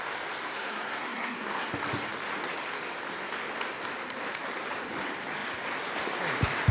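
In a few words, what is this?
applause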